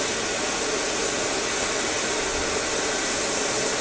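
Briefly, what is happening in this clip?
Multi-flame oxyacetylene fusion torch burning with a neutral flame, a steady rushing noise, as it fuses a sprayed alloy powder coating.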